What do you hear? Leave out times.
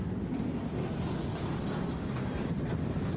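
Empty open-top hopper cars of a long freight train rolling steadily past close by, a continuous rumbling rattle with wheels clicking irregularly over the rail joints.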